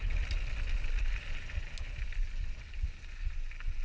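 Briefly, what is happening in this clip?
Wind buffeting the microphone of an action camera on a mountain bike riding fast downhill, with a low rumble under the tyre and drivetrain noise from the trail. Scattered knocks and rattles come as the bike hits bumps.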